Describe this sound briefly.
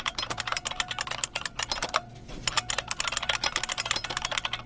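Typing on a 1986 IBM Model M buckling-spring keyboard.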